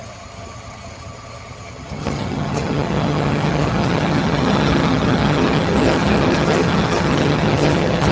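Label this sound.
train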